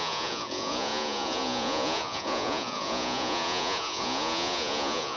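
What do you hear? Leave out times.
Dirt bike engine revving continuously under a rider's throttle on a trail ride, heard from on the bike.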